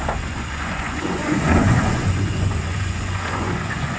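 Heavy truck's diesel engine running under load as it slowly moves a long lowbed trailer. It rises and gets louder about one and a half seconds in, then settles back to a steady low drone.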